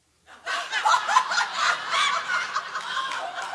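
Congregation laughing in a room, breaking out suddenly about half a second in and carrying on as overlapping laughter from several people.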